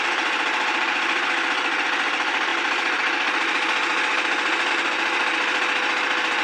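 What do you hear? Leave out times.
Kirloskar Mega T15 power tiller's single-cylinder diesel engine running steadily under load, with a fast rattling knock, as its rotary tiller works the soil to form bunds.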